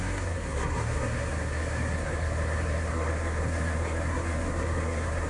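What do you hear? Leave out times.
2020 Kawasaki W800's air-cooled parallel-twin engine running as the motorcycle is ridden, its note shifting several times as engine speed changes.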